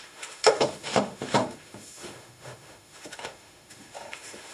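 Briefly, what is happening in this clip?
Wooden boards and a clamp knocked and slid about on a drill press table, scattered knocks and rubs.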